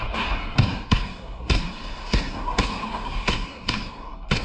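Airsoft fire: a rapid, irregular series of sharp taps, about eleven in under five seconds, roughly two a second.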